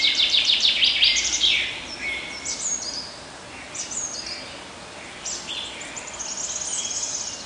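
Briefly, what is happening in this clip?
Woodland songbirds singing in spring: several birds overlapping.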